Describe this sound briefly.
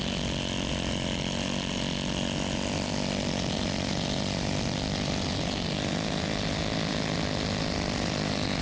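Stick welding: the arc crackles and hisses in two long runs.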